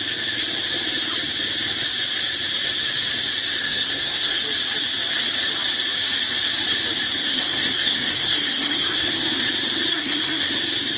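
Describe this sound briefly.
Insects droning steadily outdoors, a continuous high-pitched buzz that holds even throughout.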